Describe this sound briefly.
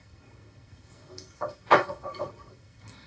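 A few faint knocks and light clinks from oiling an appe pan: the brush dabbing oil into the pan's cups and being dipped into a bowl of oil.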